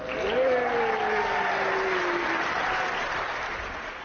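Audience clapping, with a drawn-out cheer that slides down in pitch through the first couple of seconds. The clapping fades slightly toward the end.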